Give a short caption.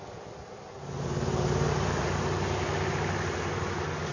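An engine running.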